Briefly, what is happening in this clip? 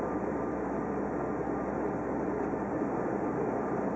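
Steady in-cabin noise of a Bombardier CRJ700 regional jet on approach: the rear-mounted GE CF34 turbofans and rushing airflow, with a faint steady whine.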